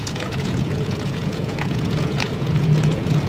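Fingers rubbing lumps of flour through a fine metal mesh sieve, giving soft scratching and scattered light ticks as crumbs fall into a dry pan. A low steady hum runs underneath.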